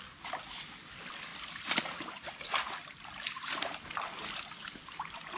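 Water splashing and trickling, with irregular sharper splashes or knocks, the strongest about two seconds in.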